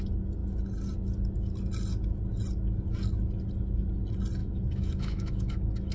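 Close-miked eating of shoestring fries: short crisp chewing and mouth sounds and scrapes of fingers in the paper fry box, coming every half second or so, over the steady low hum of the car with its engine running.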